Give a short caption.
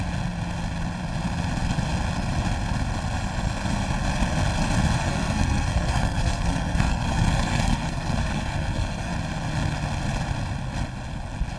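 Motorcycle engine pulling away and accelerating.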